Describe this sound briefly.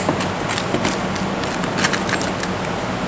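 Rotary pizza cutter rolling through a wood-fired pizza with a scorched crust, giving scattered sharp crackling clicks over a steady background hum.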